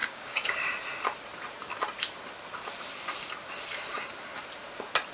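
Metal spoon clicking against an enamel pot while scooping sliced cucumber salad: irregular light clicks, the loudest about four and a half seconds in, with soft chewing between.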